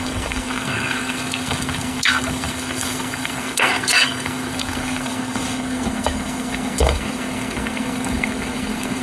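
Cabbage and vegetables cooking in water in metal saucepans on a gas stove, a faint steady hiss, with a few sharp clinks of a metal ladle against the pan as they are stirred. A steady low hum runs underneath.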